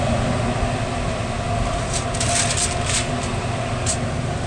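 Steady hum of a food truck's kitchen machinery. Over it come a few short crinkles as aluminium foil is pulled from its box and torn along the cutter edge, about two to three seconds in and again near four seconds.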